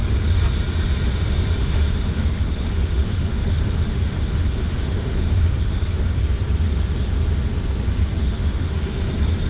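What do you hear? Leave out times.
Steady low rumble inside an Airbus A330-200 flight deck while the airliner taxis, with a faint steady whine over it.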